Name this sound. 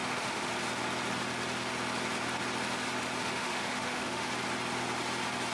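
boat engine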